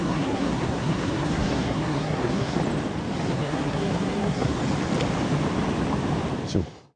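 Steady rushing outdoor background noise, like wind across the microphone, with no speech. Near the end a short sharp knock, then the sound cuts off to silence.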